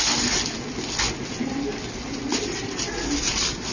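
Plastic packaging rustling and crinkling as packed clothes are handled, with a sharp tap about two and a half seconds in and a few faint low tones underneath.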